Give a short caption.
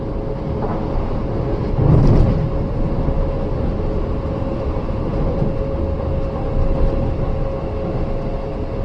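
Interior running sound of a British Rail Class 317/7 electric multiple unit with nose-suspended traction motors.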